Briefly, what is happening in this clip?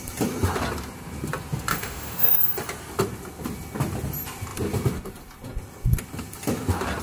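Automatic N95 cup mask making machine running: its indexing conveyor and assembly stations clatter and knock in a repeating cycle.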